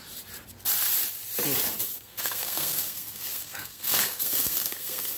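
Plastic garbage bags crinkling and rustling in irregular bursts as they are handled and shifted in a dumpster.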